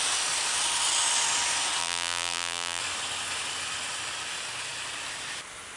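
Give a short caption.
00 gauge model trains running on the layout: a steady whirring rush of small electric motors and wheels on the track.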